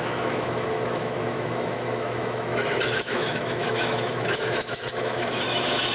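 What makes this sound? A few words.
welder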